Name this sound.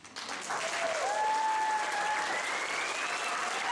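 audience applause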